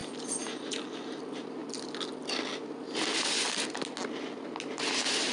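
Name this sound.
snack bag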